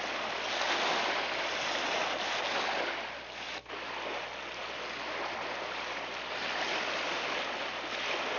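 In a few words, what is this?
water waves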